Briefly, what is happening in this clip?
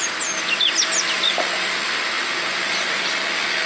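Small birds chirping repeatedly in short, high calls over a steady background hum.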